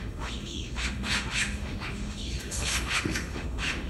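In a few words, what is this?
birds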